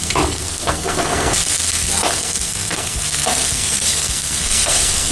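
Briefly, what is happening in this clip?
Minced shallots, garlic and ginger sizzling in hot olive oil in a stainless steel paella pan, with a metal spatula scraping and clicking against the pan as they are stirred.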